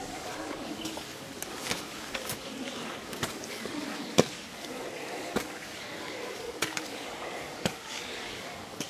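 About a dozen sharp clicks and knocks at uneven intervals, the loudest about halfway through, over a faint background murmur of distant voices.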